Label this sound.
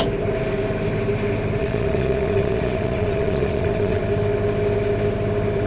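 generator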